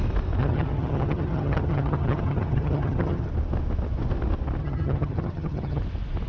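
Wind buffeting a camera microphone mounted on the outside of a moving 1974 VW Beetle, over the car's steady low rumble as it drives along the road.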